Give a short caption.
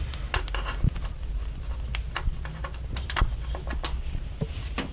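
A screwdriver tip tapping and scraping on the sheet-steel back of a PC power supply as the red voltage-selector slide switch is pushed over: a scatter of small clicks.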